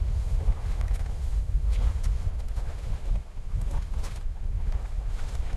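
Wind buffeting the microphone in a steady, loud rumble, with water sloshing and splashing around legs wading through shallow water.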